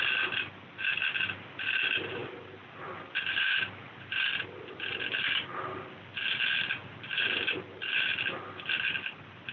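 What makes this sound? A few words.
straight razor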